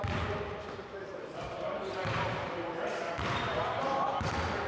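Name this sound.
basketball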